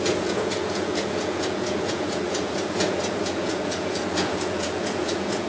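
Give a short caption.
Pieces of dough cooking in a pan: a steady hiss full of fine crackles, with a low steady hum beneath.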